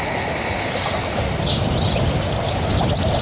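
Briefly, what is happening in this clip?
Outdoor ambience.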